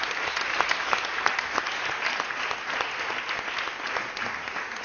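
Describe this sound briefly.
Audience applauding, many hands clapping together.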